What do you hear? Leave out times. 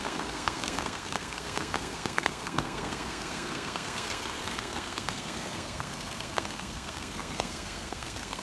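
Steady heavy rain.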